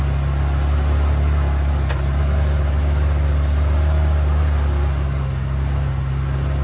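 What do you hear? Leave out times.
CFMoto UForce 600 side-by-side's single-cylinder engine running steadily as the machine pulls through heavy wet snow.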